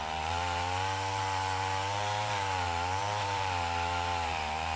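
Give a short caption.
Backpack brush cutter fitted with a chainsaw bar attachment, running continuously while cutting into a coconut palm trunk. The engine note keeps dipping and picking back up as the chain bites into the wood and eases off.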